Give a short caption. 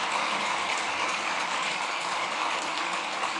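Audience applauding.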